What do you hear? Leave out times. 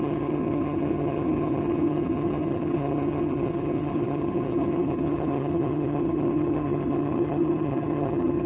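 Boeing 737 jet engines heard from inside the passenger cabin: a steady, loud drone with several whining tones layered over it. The tones sink slightly in pitch over the stretch.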